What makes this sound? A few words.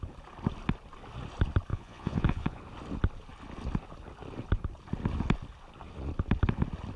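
footsteps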